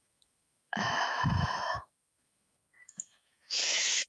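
A person's breathy sigh about half a second in, then a short, sharp hiss of breath near four seconds, with silence between.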